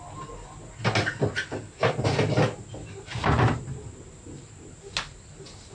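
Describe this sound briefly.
Several irregular knocks and clunks, like a door or cupboard being handled.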